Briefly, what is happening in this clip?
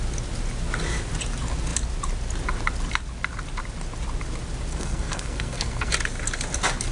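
Fingers handling thin telephone jumper wire at a punch-down block: small scattered clicks and rustles of wire against the block's metal clips, over a low steady hum.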